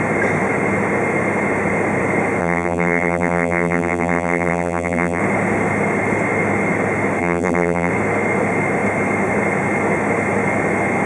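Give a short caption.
Steady cabin noise inside a Boeing 777-200 taxiing, its jet engines at idle with a steady high whine over the rush of air.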